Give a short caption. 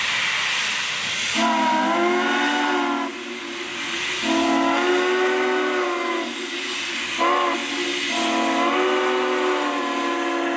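Southern Pacific 4449, a GS-4 4-8-4 steam locomotive, hissing steam from its cylinder cocks.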